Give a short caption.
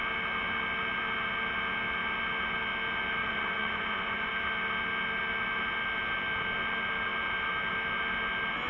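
DJI FPV drone's motors and propellers spinning at idle with the drone on the ground, a steady whine of several tones at once.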